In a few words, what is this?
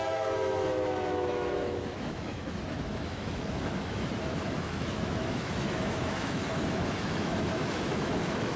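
train horn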